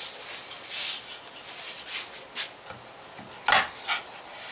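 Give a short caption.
A flame maple guitar top being handled and test-fitted on a wooden guitar body: wood rubbing and sliding on wood, with three sharp wooden knocks.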